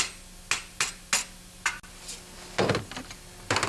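Hammer tapping a flat screwdriver against the bent-over steel lock tabs on a small engine's muffler bolts to knock them back. There are six sharp metallic taps at irregular half-second spacing, then two heavier clattering knocks near the end.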